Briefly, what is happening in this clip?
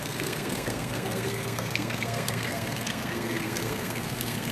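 Steady trickle of water falling from a carved stone wall fountain's spout into its basin.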